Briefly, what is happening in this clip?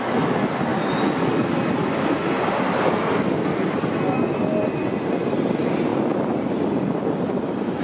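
Hong Kong double-decker electric tram running along its street track, heard from on board: a steady rumble and rattle of the car on the rails, with thin high wheel squeals now and then.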